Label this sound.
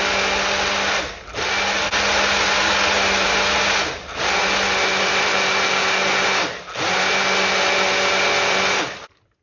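blender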